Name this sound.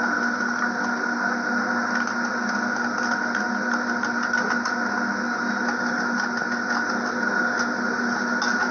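plastic parts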